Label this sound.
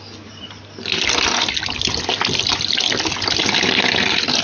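water tap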